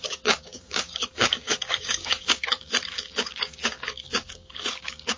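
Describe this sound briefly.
Close-miked mukbang eating: wet chewing, smacking and crunching of spicy ramen and crab, with several long loud noodle slurps.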